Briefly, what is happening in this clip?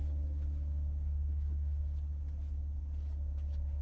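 A steady low rumble with a faint, even hum over it, and no clear words.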